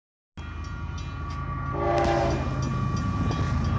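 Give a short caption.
Diesel locomotive approaching at speed at the head of a double-stack container train, its air horn sounding over the engine's low rumble. The sound grows louder.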